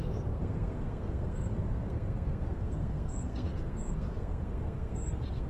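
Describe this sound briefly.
Strong wind blowing through the bare branches of a birch tree in winter, a steady low rushing noise. Short, high bird calls sound again and again over it throughout.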